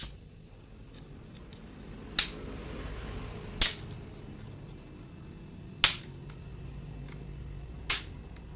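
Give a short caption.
Plastic screen bezel of an Acer Z1402 laptop being pried off with a plastic card: a dozen or so sharp clicks at irregular intervals as the bezel's snap clips pop loose, over a low steady background rumble.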